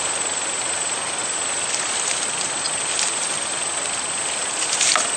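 Insects trilling faintly in one steady high-pitched drone. A few soft ticks sound through it, and one sharp click comes about five seconds in.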